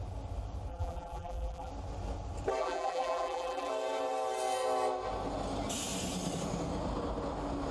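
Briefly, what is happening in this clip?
Diesel freight train rumbling past, its wheels clicking over the rail joints.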